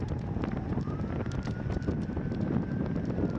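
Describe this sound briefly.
A siren wailing: it quickly winds up, holds high.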